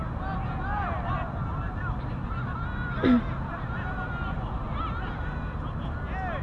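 A flock of geese honking: many short calls, each rising then falling in pitch, overlapping one another without a break. There is a brief louder shout about three seconds in.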